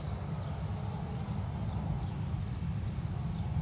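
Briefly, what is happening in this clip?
Steady, fluttering low rumble of wind on the microphone, with many short, high chirps of small birds scattered throughout.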